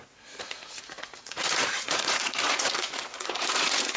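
Plastic bag and wrapping crinkling as a new bearing is pulled out and unwrapped by hand, starting about one and a half seconds in and going on in uneven rustles.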